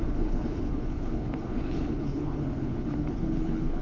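Double-decker bus's engine running with a steady low drone, heard from inside on the top deck, with a low hum that rises slightly in pitch near the end.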